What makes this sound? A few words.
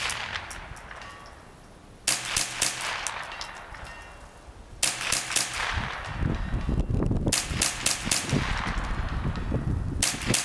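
rifle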